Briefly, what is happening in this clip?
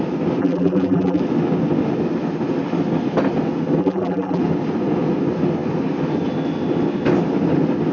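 Hydraulic forging press running steadily as its dies squeeze a red-hot steel sword blade, with a few sharp clicks.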